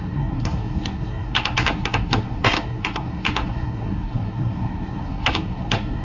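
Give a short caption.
Typing on a computer keyboard in short runs of keystrokes.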